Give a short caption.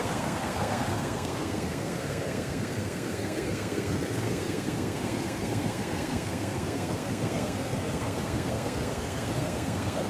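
A rocky forest stream rushing steadily over rock slabs and small cascades.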